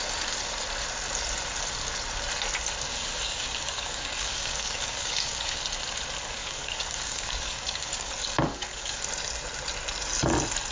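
Breaded bacon slices deep-frying in hot oil in a Hamilton Beach electric deep fryer: a steady sizzling hiss. A sharp knock comes about eight seconds in, and a softer one about two seconds later.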